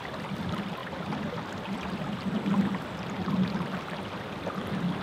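River water running steadily, a soft even rush with a few faint gurgles.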